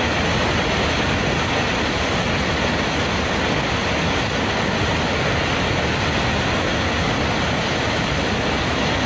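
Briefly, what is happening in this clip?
Kegon Falls, a tall plunge waterfall, sending down a heavy, unbroken rush of falling water: a steady, even roar with no changes.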